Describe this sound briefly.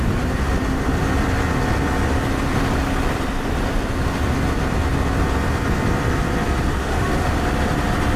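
Motorcycle engine running at a steady cruise over heavy wind rush.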